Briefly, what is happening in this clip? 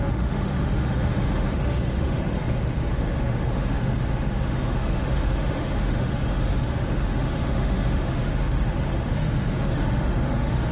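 Steady low diesel drone of ship engines manoeuvring in harbour, a deep rumble with a hum of several even tones.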